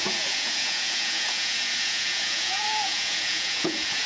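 Large sawmill band saw running, a steady high hiss.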